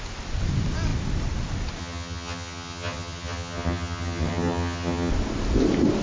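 Thunder rumbling through steady rain, swelling louder near the end.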